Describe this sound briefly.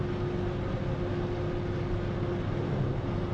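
Renault Clio RS IV's 1.6-litre turbocharged four-cylinder engine running on track under steady load, with tyre and wind noise.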